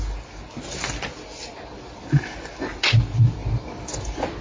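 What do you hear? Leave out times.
Irregular light taps, clicks and scrapes of a wooden ruler and a marker being handled on paper over a tabletop while pattern lines are drawn.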